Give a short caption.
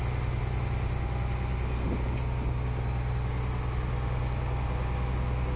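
Mechanized trawl boat's inboard diesel engine running with a steady low drone.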